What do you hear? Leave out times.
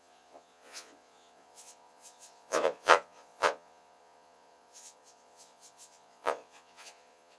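Scattered clicks and knocks from a hand-made wooden puppet arm with a plastic spring hinge being handled and worked, over a faint steady hum.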